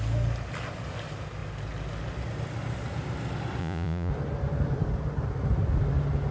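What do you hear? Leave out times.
Jeep Wrangler LJ's 4.0-litre inline-six running at low crawling revs as it picks its way over rocks and through a puddle, swelling in a few short blips of throttle, with a few knocks from the rocks.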